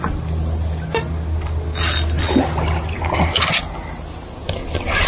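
Scattered clicks, scrapes and rattles of rod and tackle being handled in a small boat, loudest near the end. Under them runs a steady high insect buzz and a low hum.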